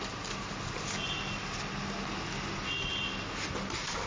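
Laptop in white foam end caps being pulled out of its cardboard box: foam and cardboard scraping and knocking, with two short high squeaks and the loudest knocks near the end, over a steady background hum.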